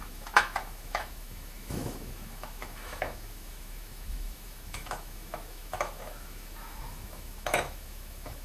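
Large plastic building blocks clicking and knocking together as a toddler handles them: about ten light, sharp clicks at irregular intervals, the loudest about half a second in.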